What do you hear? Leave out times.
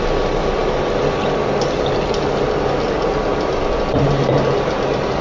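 Water poured into a hot pan of potato curry, with steady bubbling and hissing from the pan.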